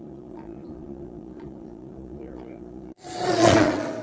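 A steady low hum with a faint held tone from race broadcast audio playing on a TV. About three seconds in it cuts off, and a loud rushing whoosh swells and fades.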